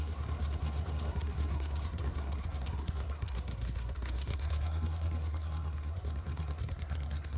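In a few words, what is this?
tractor engine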